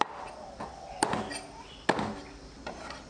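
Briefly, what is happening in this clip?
Meat cleaver chopping a raw chicken into pieces on a thick wooden chopping block.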